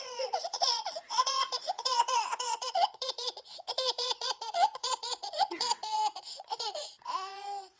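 Eleven-month-old baby laughing hard while being tickled: a quick run of high-pitched laugh bursts, several a second, ending on a longer drawn-out laugh near the end.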